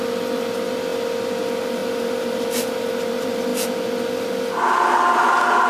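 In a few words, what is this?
band saw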